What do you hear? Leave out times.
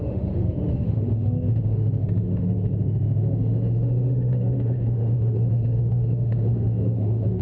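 The Ford flathead V8 of a 1952 Streets Manning Special race car, heard loud from on board as it drives at low speed.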